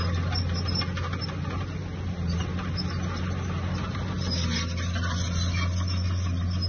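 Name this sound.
diesel engine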